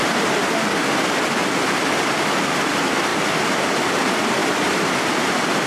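Water rushing steadily over a small cascade of travertine steps, a constant broad wash of falling water.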